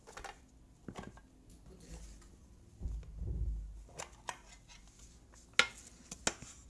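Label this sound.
plastic wrap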